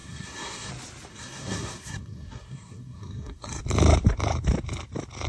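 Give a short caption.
Domestic cat purring steadily while being petted, with scattered sharp brushing and rustling sounds.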